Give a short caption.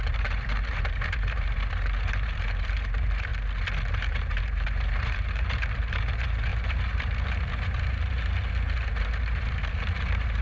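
A 1967 Amphicat six-wheel amphibious ATV being driven, its engine running with a steady low drone that changes note a few times. A constant crackling rattle from the hull and running gear is heard over it.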